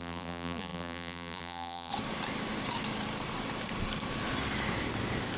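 A rat terrier licking and biting at a watermelon popsicle: scattered small wet licking clicks, with a louder slurp about one and a half seconds in, over a steady low hum.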